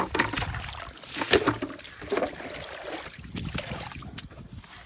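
Irregular splashing and sloshing in shallow muddy water running over grass, with a few sharper splashes spread through.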